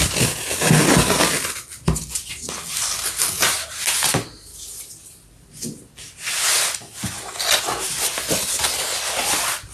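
Cardboard book mailer being torn open and handled: bursts of tearing and scraping cardboard with a few sharp snaps, a short lull around the middle, then more scraping as the book slides out of the sleeve.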